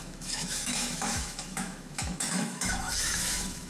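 Sliced button mushrooms and shallots frying in a stainless steel pan and being stirred with a spatula: a steady sizzle with repeated scraping strokes across the pan.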